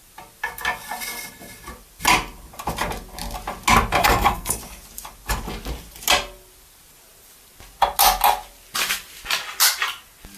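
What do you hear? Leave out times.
Metal parts of a restored filmoscope filmstrip projector being handled and adjusted.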